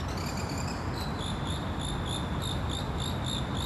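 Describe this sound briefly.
Outdoor ambience of birds calling and chirping.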